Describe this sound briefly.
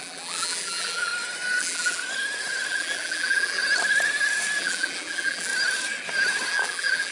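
Axial SCX6 RC crawler's electric motor and gearbox whining steadily as it drives over rock, with scattered sharp clicks.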